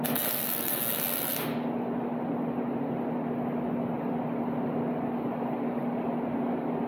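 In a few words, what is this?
welder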